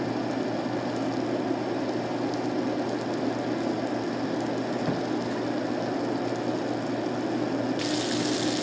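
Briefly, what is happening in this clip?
Sugar-and-water syrup boiling hard in a stainless steel saucepan over high heat: a steady bubbling hiss, the early stage of cooking caramel.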